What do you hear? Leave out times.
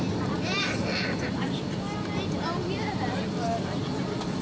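Inside the cabin of an airliner on its landing roll.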